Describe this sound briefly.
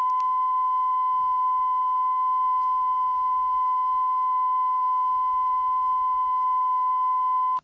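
Steady 1,000 Hz test tone played back from a 50-year-old stereo calibration tape on a Sony TC-350 reel-to-reel deck. The tone is recorded at 100% level, equal in both channels, for setting stereo balance.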